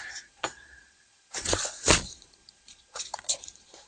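Handling noises: a few short rustles and knocks, the loudest about two seconds in.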